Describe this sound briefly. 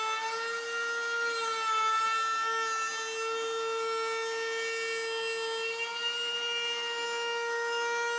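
Router with a binding cutter bit running with a steady high whine, cutting the binding channel into the wooden edge of a guitar body; the pitch shifts slightly now and then as the cut loads it.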